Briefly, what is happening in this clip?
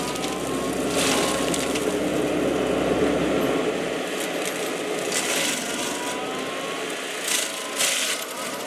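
FAE SCL/EX/VT excavator-mounted stump grinder running, its toothed rotor grinding into wood and soil with a steady grinding din broken by repeated sharp bursts of chips striking. Short rising whines come through several times over it.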